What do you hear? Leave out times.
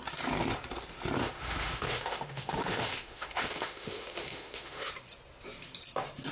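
Cardboard shipping box being opened by hand.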